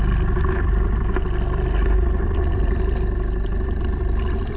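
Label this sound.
boat engine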